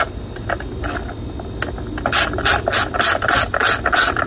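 Small hand ratchet with a screwdriver bit driving a screw into a lawnmower's plastic recoil starter cover. After a few scattered clicks, it ratchets in quick back-and-forth strokes from about two seconds in, about four clicking strokes a second.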